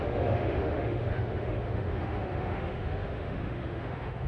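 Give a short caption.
Two ALCO diesel-electric locomotives, a NSW 44 class and a 45 class, working hard at the head of a passenger train, giving a loud, steady low engine drone.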